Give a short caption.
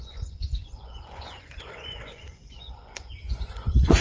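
Two casts with a baitcasting reel: each is a rush of line off the spool with a whirring whine that falls in pitch as the spool slows.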